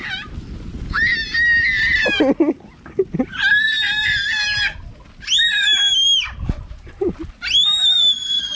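A young child shrieking, four long high-pitched squeals of about a second each, while chasing sheep; sheep bleat briefly in the gaps.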